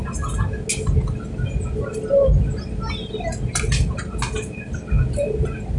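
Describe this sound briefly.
Low cabin rumble inside an Airbus A320 on the ground, with scattered sharp clicks and knocks through it.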